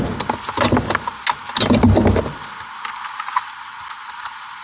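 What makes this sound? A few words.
construction work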